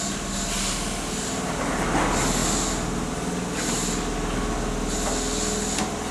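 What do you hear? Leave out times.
Keihan 2200-series electric train standing at the platform with its on-board equipment humming steadily.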